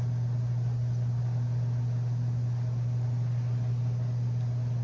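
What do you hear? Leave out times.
A steady low-pitched hum that does not change.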